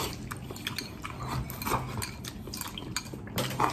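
Eating at the table: chopsticks clicking against a small porcelain bowl while food is chewed, with a slurp from the bowl near the end.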